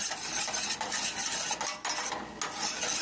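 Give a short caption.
A spoon stirring and scraping against a small stainless steel saucepan of bubbling honey, lemon juice and margarine sauce, with clinks on the pan.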